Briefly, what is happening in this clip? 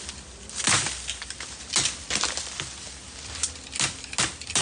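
A bamboo cane being chopped with a hand-held blade.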